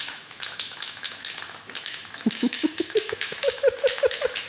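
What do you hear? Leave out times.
A man laughing.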